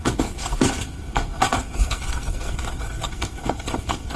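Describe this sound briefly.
Small, irregular clicks and taps of a screwdriver working the screws out of the plastic bottom panel of a Dell Inspiron 15 3573 laptop.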